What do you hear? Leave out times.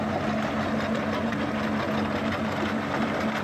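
Excavator-mounted screening bucket running, a dense gritty rattle of sand and grit sifting through its screen over a steady hum.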